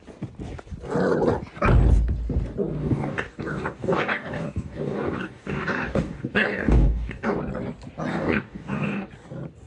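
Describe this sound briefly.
Puppy growling in play, in repeated bouts close to the phone's microphone. The phone is being knocked about.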